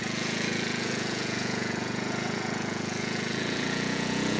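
Motorcycle engine running steadily under way at low speed, its revs changing a little about three and a half seconds in and picking up slightly near the end.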